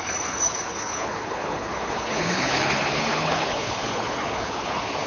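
Road traffic on a multi-lane city street: a steady hum of passing cars, with one vehicle's engine coming through a little louder about halfway through.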